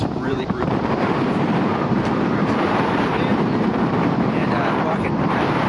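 Strong desert wind, blowing a sustained 30 to 40 miles an hour, buffeting the microphone: a loud, steady rush of wind noise.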